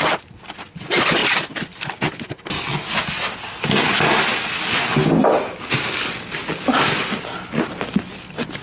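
Packing tape being cut on a styrofoam delivery box and the lid pulled off, then the plastic liner bag inside rustling and crinkling as the frozen meal packs are handled, in irregular scrapes and crackles.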